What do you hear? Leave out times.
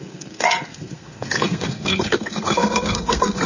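Metal skewers clinking and clattering against a steel charcoal grill.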